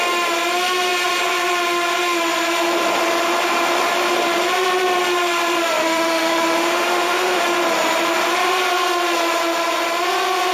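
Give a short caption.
Walkera F210 3D racing quadcopter's brushless motors and propellers whining steadily in flight, heard from a camera mounted on the drone itself; the pitch wavers slightly up and down with the throttle.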